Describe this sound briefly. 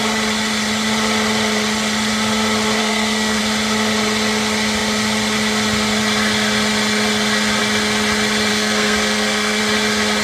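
Magic Bullet blender motor running, blending frozen mango into a green smoothie.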